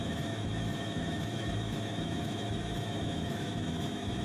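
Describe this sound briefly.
Pégas fine-cut band saw running steadily: a constant motor hum with a steady high whine from the moving blade.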